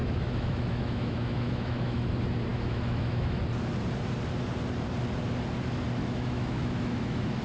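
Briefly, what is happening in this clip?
Cessna 180's piston engine and propeller droning steadily in flight, a constant low hum under heavy wind rush from the wing-mounted camera's microphone.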